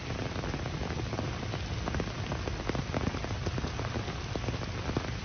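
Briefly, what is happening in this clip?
Steady rain falling on wet paving and foliage: an even hiss with a dense patter of drops.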